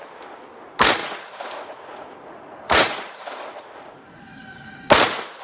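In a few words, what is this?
pistol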